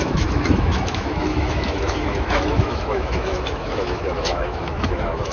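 Steady low rumble of street traffic and wind on the microphone, with faint, indistinct voices.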